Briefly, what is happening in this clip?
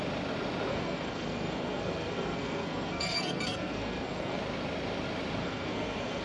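City road traffic going by.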